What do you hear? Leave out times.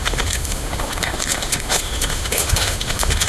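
Close-miked eating sounds: wet chewing and smacking of chicken with curry and rice, with many sharp, irregular mouth clicks and crackles.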